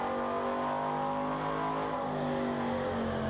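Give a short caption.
2014 Chevrolet Silverado's 5.3-litre V8, fitted with a Brian Tooley stage 1 cam, long-tube headers and a catless Y-pipe, running loud on a chassis dyno.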